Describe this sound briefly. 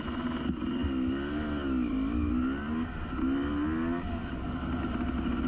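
Dirt bike engine running under changing throttle, its pitch rising and falling.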